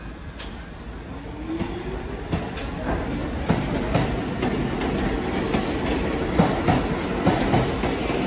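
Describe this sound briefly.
New York City subway train running past on the BMT Brighton Line, its wheels clicking over the rail joints.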